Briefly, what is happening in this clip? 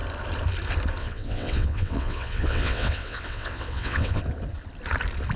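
Seawater sloshing and splashing around a surfboard as it is paddled through small chop, with many irregular splashes and a low rumble of water buffeting a camera at the waterline.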